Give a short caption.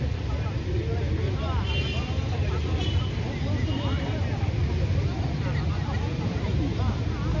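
Babble of a large seated crowd on a street, over a steady low rumble of traffic.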